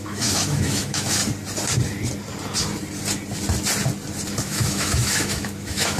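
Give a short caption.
Staffordshire bull terrier puppy scrambling round after its tail on a paper puppy pad: irregular crinkling and scrabbling of paws and claws on the pad, in quick uneven bursts.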